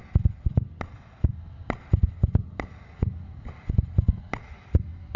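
Hadroh-style hand-played frame drums beating a lively, uneven rhythm of about three strikes a second, deep thumps mixed with sharper slaps.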